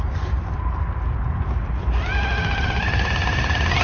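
Cordless drill starting about halfway through and running with a steady motor whine that steps up in pitch near the end, as it drives a self-drilling screw through the greenhouse strap into the steel pipe frame.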